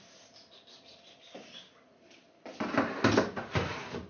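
Kitchen handling noises: dishes and containers clattering, faint at first, then a loud flurry of knocks and rustles lasting about a second and a half past the middle.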